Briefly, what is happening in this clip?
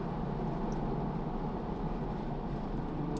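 A 2012 Porsche Cayman R's flat-six engine, heard from inside the car while it is driven hard on a race track. The engine note climbs in pitch several times as the car accelerates, over a steady low rumble of wind and road noise.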